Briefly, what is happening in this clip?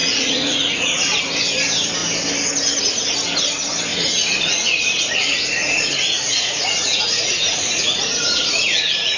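Orange-headed thrushes (anis merah) singing: a fast, unbroken stream of high chirps, trills and whistled notes.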